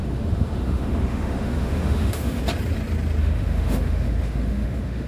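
A low rumble that swells for a few seconds, with several sharp clicks and taps as a hard-top rooftop tent's fabric cover and shell are handled during fold-down.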